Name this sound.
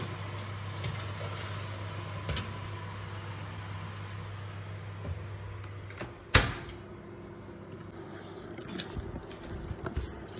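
oven door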